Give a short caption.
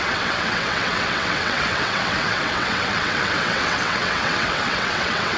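A steady, even rushing noise.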